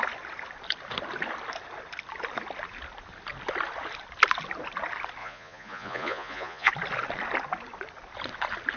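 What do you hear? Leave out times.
Kayak paddle strokes in calm water.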